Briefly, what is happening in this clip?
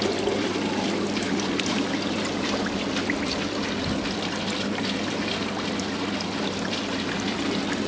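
Air bubbling hard up through ring diffusers in a pond filter's aeration chamber: a steady churning, splashing of water that stirs the Kaldnes moving-bed media.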